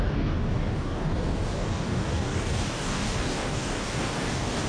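Steady rushing noise of wind buffeting the microphone over running water, with a rough, gusty low rumble.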